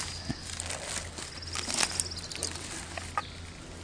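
A dull knife cutting and scraping along a salmon on a wooden board, with scattered clicks and knocks, the sharpest about two seconds in.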